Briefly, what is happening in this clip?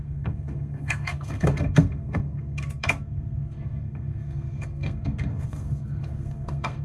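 Scattered light clicks, taps and rattles of wires and the sheet-metal chassis of an RV power converter being handled and worked into its cabinet opening, some in quick clusters, over a steady low hum.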